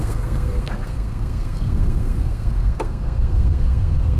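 Low wind rumble on the microphone while riding outdoors, with two sharp clicks about one and three seconds in.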